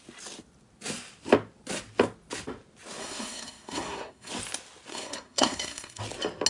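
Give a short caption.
Hands squishing and pressing slime in a bowl: a rapid, uneven run of wet clicks and pops.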